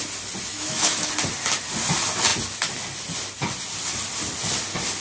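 Plastic carrier bag rustling as a hand rummages inside it, with many short irregular crackles.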